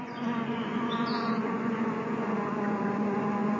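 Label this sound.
insect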